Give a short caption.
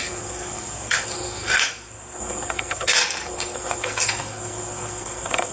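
Sharp metal clicks and clinks, scattered irregularly, as a microwave oven magnetron is taken apart with a screwdriver and pliers and its metal housing and parts knock against the tools. Under them is a steady high-pitched drone of insects.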